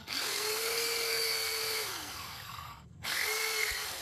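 Handheld electric drill run twice. Each time it spins up to a steady whine, holds, then winds down with a falling pitch when the trigger is let go.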